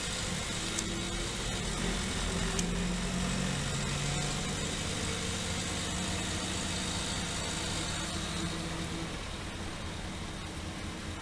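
City bus engine running, heard from inside the passenger cabin as a steady low drone, with a few hum tones that shift slightly in pitch.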